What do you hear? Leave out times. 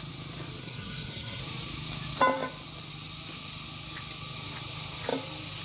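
Steady high-pitched insect drone over a low steady hum, with a few light clinks of cookware while a pan heats on the fire.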